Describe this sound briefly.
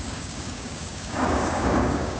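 Steady heavy rain from a winter thunderstorm.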